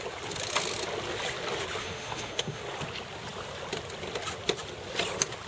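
Wind and water rushing past a racing sailboat under sail, with scattered sharp clicks and knocks from deck gear as the crew trims sheets.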